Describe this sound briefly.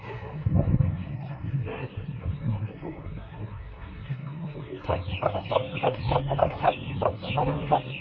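Chickens clucking.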